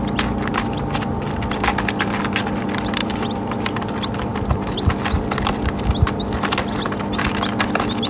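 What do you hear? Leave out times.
Baby chicks cheeping with short high peeps while pecking at feed on paper.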